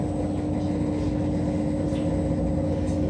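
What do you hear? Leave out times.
RER B electric commuter train pulling out of a station, heard from inside the carriage: a steady rumble with a low, level motor hum.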